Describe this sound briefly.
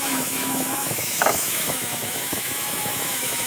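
Electric angle grinder with a sanding disc running while it sands wood: a steady motor whine over abrasive hiss, the pitch dipping and wavering as the disc is pressed and moved along the board.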